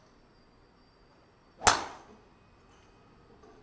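Golf driver striking a teed ball once, about two seconds in: a single sharp crack with a short ringing tail.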